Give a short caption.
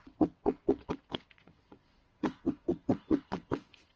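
Wooden mallet striking a steel chisel, knocking in quick runs as the chisel gouges a channel along a split log.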